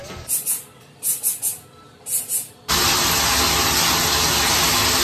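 A trigger spray bottle of cleaner is squirted in about six quick, short hisses. About two and a half seconds in, a steady rushing noise starts suddenly and carries on.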